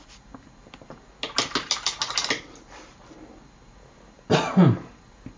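A quick burst of computer keyboard typing lasting about a second, then a man coughs once near the end.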